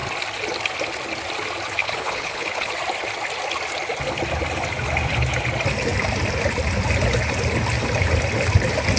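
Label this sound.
stream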